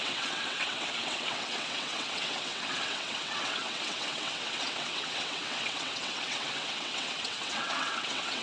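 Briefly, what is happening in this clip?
Steady rain falling on tree leaves: an even hiss.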